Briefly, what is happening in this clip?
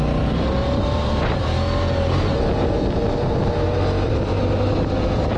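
Off-road vehicle engine running under load while driving.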